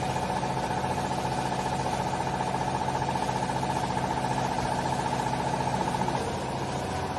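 Vertical hydraulic baler's power unit, an electric motor driving the hydraulic pump, running with a steady hum. It eases slightly about six seconds in.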